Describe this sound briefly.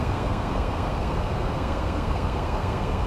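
Weight-shift microlight trike in level flight: its engine and pusher propeller drone steadily under a heavy rush of wind over the wing-mounted microphone.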